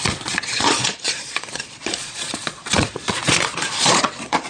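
Cardboard watch box being handled and opened by hand: irregular scrapes, taps and rustles of card sliding against card.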